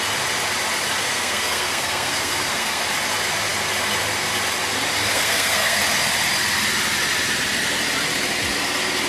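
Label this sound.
truck engine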